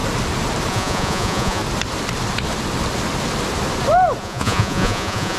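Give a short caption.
Steady rush of a mountain river and small waterfall.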